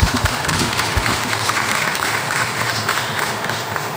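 Audience clapping after a speaker is introduced, many quick hand claps that thin out toward the end, with a few low thumps in the first second or so.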